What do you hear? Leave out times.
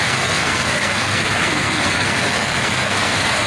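Steady rush of splashing water from an outdoor fountain and water channel.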